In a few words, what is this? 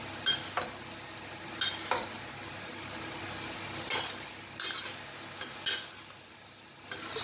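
frying pan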